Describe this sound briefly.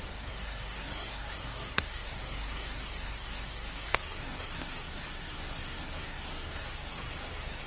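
Steady hiss and low hum of a silent film transfer with no soundtrack.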